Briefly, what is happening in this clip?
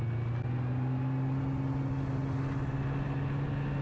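Yamaha Venture snowmobile engine running at a steady speed while riding.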